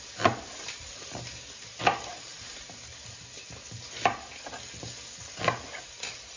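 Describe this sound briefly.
A chef's knife cutting through whole onions and knocking on a wooden cutting board.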